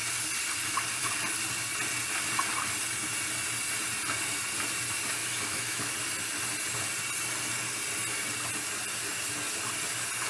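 Kitchen tap running steadily into a stainless steel sink filled with water, with a few faint splashes as a hand moves submerged hair up and down.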